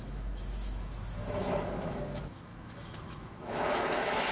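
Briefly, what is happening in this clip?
Metal-on-metal clicks and knocks in two bunches of handling noise while steel parts and tools are worked on the bandsaw's blade-guide bearing assembly.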